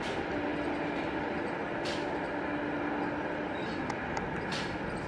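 Express passenger train's coaches running away on the rails at speed, a steady rush and rumble of wheels on track.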